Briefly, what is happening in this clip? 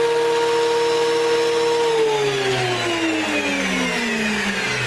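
Delta 22-590 13-inch benchtop thickness planer running with a steady high whine.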